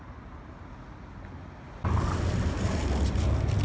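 Outdoor street background with a low traffic rumble, quiet at first and jumping louder about two seconds in, with a few light clicks.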